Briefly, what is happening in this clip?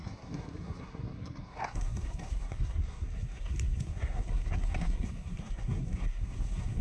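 Mountain bike clattering and rattling as it rolls fast over roots and rocks, tyres rumbling on dirt, with a rapid run of small knocks.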